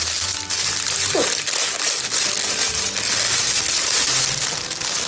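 Crinkly wrapping handled and pulled open by hand to unwrap a small gift: a dense, continuous crackle.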